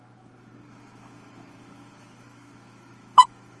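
Film countdown leader beep: a single short, sharp beep about three and a half seconds in, over a low steady hum.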